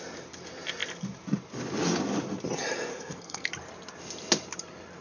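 Dirty used motor oil pouring from a plastic oil drain container onto lathe chuck parts in a drain pan, with clunks from handling the plastic container and one sharp knock near the end.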